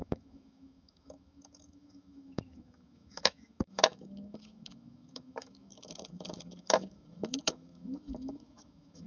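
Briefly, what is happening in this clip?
Clicks and knocks of a screwdriver and plastic parts being handled while an angle grinder's brush holders and plastic housing are put back together.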